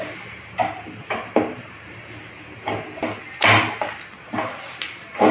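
Spatula scraping and stirring a thick peanut and milk-powder mixture in a nonstick pan, in a series of short, irregular strokes. The loudest scrapes come about three seconds in and again near the end.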